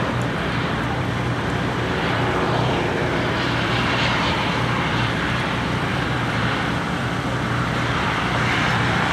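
A steady low drone under an even outdoor hiss, swelling slightly in the middle and then holding level.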